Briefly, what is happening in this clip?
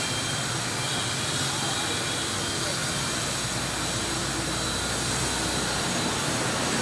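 Steady city traffic noise with faint voices mixed in.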